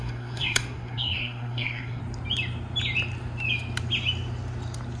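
A small bird chirps over and over, short high chirps that slide down in pitch, about two a second, and stops about three and a half seconds in. A couple of sharp clicks fall between the chirps.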